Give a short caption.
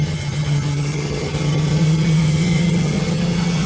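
Treadmill's 24-volt DC drive motor running with no load as its speed is stepped up toward top speed. Its hum rises in pitch in a series of steps and grows louder.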